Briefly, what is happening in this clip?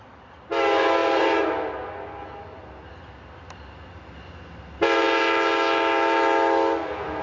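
Amtrak passenger train's locomotive horn blowing the grade-crossing signal of long, long, short, long blasts.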